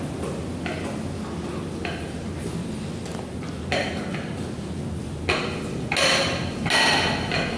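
A plate of kibble clinking and knocking against a tile floor as a puppy eats from it and nudges it along. There are several short ringing clinks, a few faint ones at first and the two loudest close together about two-thirds of the way through.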